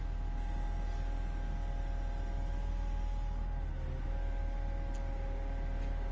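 Truck-mounted knuckle-boom crane running as it lowers a heavy load: a steady low engine drone with a steady whine from the crane's hydraulics. The whine dips briefly in pitch about four seconds in.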